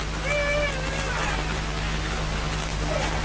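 An animal's drawn-out pitched call lasting almost a second, about half a second in, and a second, rising call starting near the end, over a steady low hum.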